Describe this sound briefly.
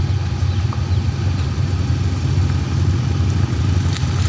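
A State Railway of Thailand GEK-class diesel-electric locomotive idles at the platform with a steady low hum.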